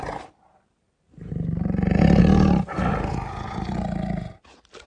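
Recorded tiger roar played by Google's 3D tiger model. A short sound comes at the start, then a long, low roar of about three seconds with a brief break in the middle.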